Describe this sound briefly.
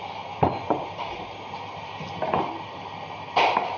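Metal mixer parts and tools being handled on a workbench: about six separate knocks and clatters at irregular intervals.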